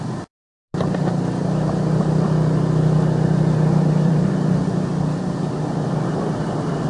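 Steady low hum of a motor running under a background hiss. The sound cuts out completely for half a second near the start.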